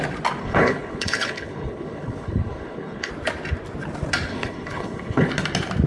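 Scattered sharp clinks and taps of a plate and a drinking glass being handled on a table, the loudest about half a second in.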